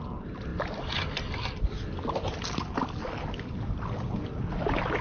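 Scattered clicks and rattles from handling a spinning reel that has come apart in hand, with water splashing as a hooked bass is drawn toward the bank. A louder burst of noise comes about four and a half seconds in.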